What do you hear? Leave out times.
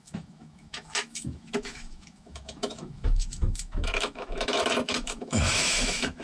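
Metal battery-cable lugs and terminal hardware clinking and rattling as they are handled, mixed with the rub and rustle of heavy cables being worked into place.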